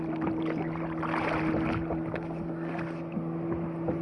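Jet ski engine idling with a steady low hum, over rushing wind and water noise.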